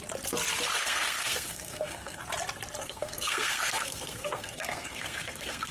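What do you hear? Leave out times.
Water sloshing and trickling in a metal pot as fish is washed by hand.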